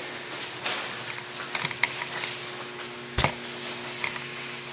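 GE microwave oven running with a steady low hum while it cooks, with a single sharp knock about halfway through.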